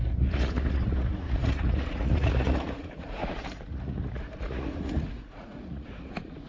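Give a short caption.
Mountain bike riding down a dirt trail: wind buffeting the microphone, with the bike rattling and knocking over bumps.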